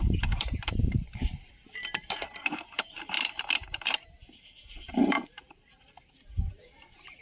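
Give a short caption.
Metal clicking and clinking as the gear parts of a partly assembled Hero Splendor Plus engine are turned by hand to check whether the gears engage.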